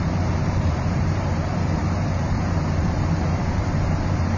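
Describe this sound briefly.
Car ferry under way: a steady low drone from the ship's engines, with an even rush of wind and water.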